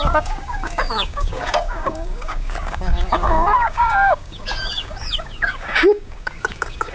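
A flock of free-range chickens clucking and squawking, many short calls overlapping, gathered in answer to the farmer's call.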